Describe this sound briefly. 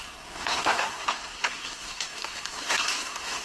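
Dry bamboo leaves and canes rustling and crackling as a standing bamboo cane is grabbed and tugged by hand.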